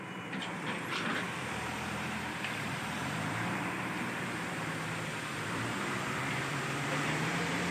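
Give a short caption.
JCB 3DX backhoe loader's diesel engine running under load, its pitch rising and falling as the hydraulics work the backhoe arm and bucket in soil and broken road surface.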